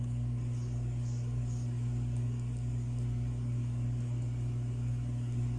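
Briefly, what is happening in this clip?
A steady low electrical hum under faint hiss, unchanging throughout, with no distinct handling sounds standing out.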